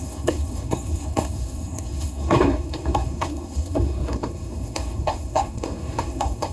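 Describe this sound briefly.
Wooden chopsticks tapping and scraping against a 20 cm DAISO nonstick frying pan as an omelette is pushed and folded into shape. The light clicks come irregularly.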